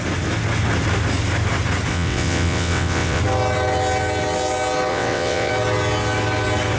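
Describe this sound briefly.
CSX freight train passing.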